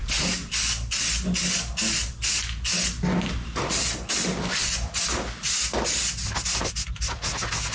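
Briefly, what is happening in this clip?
Aerosol spray-paint can spraying in many short, rapid hissing bursts.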